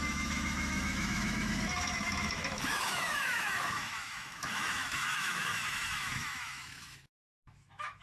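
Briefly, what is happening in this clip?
Cordless drill boring holes through a radiator's aluminium mounting bracket, in several runs.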